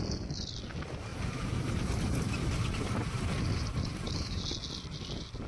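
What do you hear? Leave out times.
Wind rumbling over the microphone of a motorcycle on the move, a Yamaha R15 V3, with the bike's running and road noise underneath.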